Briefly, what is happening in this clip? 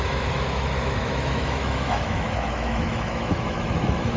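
Diesel engine of a 1999 Claas 516 telehandler running.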